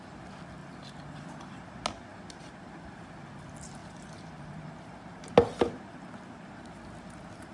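Green pandan juice poured through a plastic strainer into a plastic bowl of glutinous rice flour as a hand works the dough, over a steady low hiss. A light click about two seconds in, and two sharp knocks in quick succession about five and a half seconds in.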